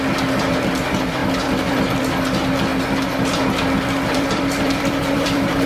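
Old flat-belt-driven lathe running under power while a large twist drill bores into metal: a steady mechanical hum with one constant tone, and faint irregular ticks from the cut.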